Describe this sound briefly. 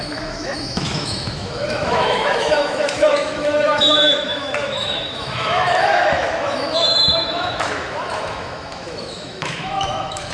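Indoor volleyball play in a large gym: the ball being struck and bouncing on the wooden floor a few times, amid players' shouted calls, all echoing in the hall.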